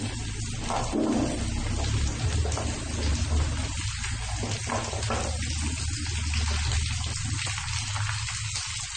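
Hot mustard oil sizzling in a kadai as chopped vegetables are tipped in from a plate: a steady hiss with a few soft knocks of pieces dropping into the pan.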